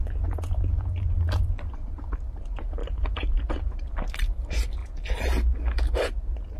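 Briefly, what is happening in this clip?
Close-miked eating: a person biting and chewing crunchy food, with many small crackles and wet chewing.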